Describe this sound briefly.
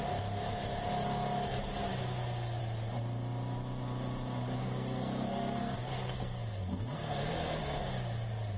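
A VW Beetle rally car's air-cooled flat-four engine, heard from inside the cabin, running hard at high revs.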